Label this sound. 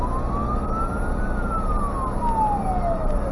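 fire truck siren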